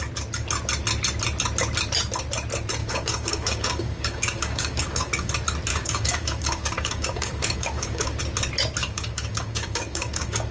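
A fork whisking raw eggs in a glass bowl, its tines clicking fast and evenly against the glass, about six strokes a second, with a brief pause about four seconds in.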